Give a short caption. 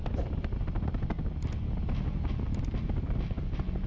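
Small Suzuki motorcycle's engine running steadily while riding, a dense rapid train of exhaust pulses heard from the handlebars.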